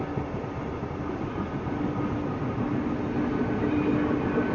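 Distant diesel train running along the valley: a steady engine drone with a held hum that grows gradually louder as it approaches.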